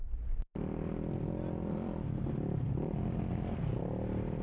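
A 2002 Range Rover's 4.6-litre V8 running, its pitch rising and falling with the throttle. Under half a second in, a short stretch of cabin rumble cuts off sharply before the engine takes over.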